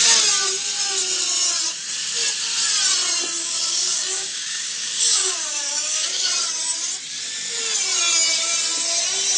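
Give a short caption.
A cut-off wheel cutting into the sheet-metal rear quarter panel of a Pontiac Firebird.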